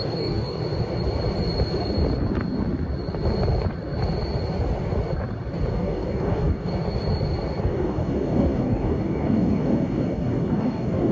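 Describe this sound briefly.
Tait electric suburban train running along the track.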